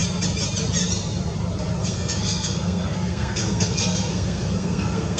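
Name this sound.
animal calls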